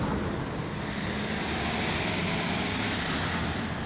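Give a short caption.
A road vehicle driving past.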